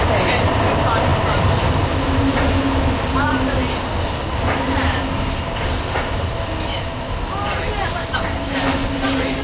interior underground subway metro train several stations
interior, station, train, tunnel, light-rail, arrives, travel, travelling, underground, arrive, departing, departs, arrival, leaves, leaving, subway, field-recording, metro